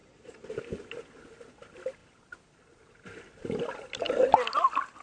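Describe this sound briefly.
Muffled water sloshing and gurgling around a camera held underwater.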